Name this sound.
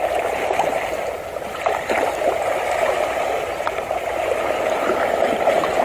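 waves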